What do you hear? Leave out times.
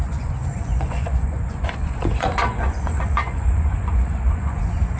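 A few scattered clicks and knocks as the starter cover is handled and fitted back onto a lawn mower's engine.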